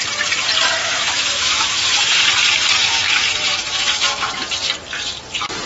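Water poured in a steady stream into a wide metal wok, splashing as the pan fills. The pouring stops suddenly near the end.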